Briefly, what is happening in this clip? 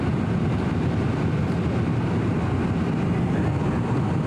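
Steady low rumble of cabin noise inside a Boeing 747-400 in flight: the jet engines and rushing airflow heard through the fuselage.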